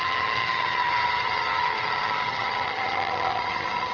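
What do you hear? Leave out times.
Hitachi DK522C-10 3600 rpm 5.25-inch SCSI hard drive spinning down after the computer is switched off: its whine of several tones falls steadily in pitch and slowly fades.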